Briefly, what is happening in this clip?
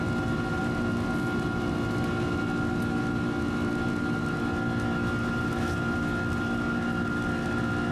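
Boeing 767's turbofan engines heard from inside the cabin while taxiing.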